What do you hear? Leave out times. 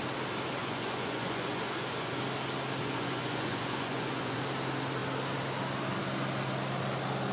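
Cabin noise of a Cessna 207 in flight: the steady drone of its six-cylinder piston engine and propeller under a hiss of air.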